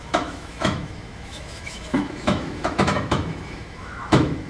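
Handling noise from a Ruger Wrangler .22 single-action revolver turned over in the hands: a string of sharp clicks and knocks, several bunched around the middle, with light rubbing between them.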